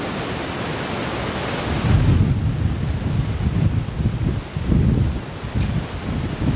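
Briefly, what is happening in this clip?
Wind blowing across a camcorder's built-in microphone.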